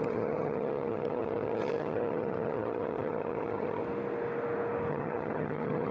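Steady street-traffic rumble with a fire engine running nearby, and a constant mid-pitched hum throughout.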